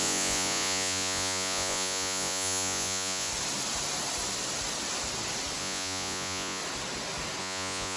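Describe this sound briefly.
Lionel 1666 Prairie O-gauge model steam locomotive running on three-rail tubular track.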